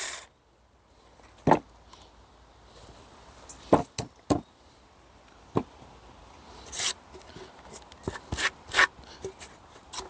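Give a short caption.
A Saker mini cordless electric chainsaw starts at once and runs free for a moment.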